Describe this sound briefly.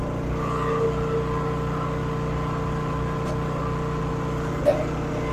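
Old gasoline generator engine running steadily.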